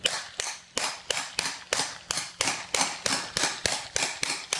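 A line of single-action revolvers fired into the air in a ragged volley, about fifteen sharp shots at roughly three a second.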